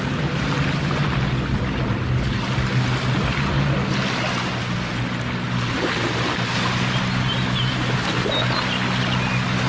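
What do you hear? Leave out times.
Small lake waves lapping and washing on a sandy shore, over a steady low hum.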